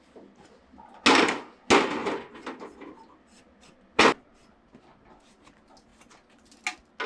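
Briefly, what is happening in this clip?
Copper pan and metal tools being handled on a gas stove during hand tinning: irregular knocks, clinks and scrapes of metal on metal.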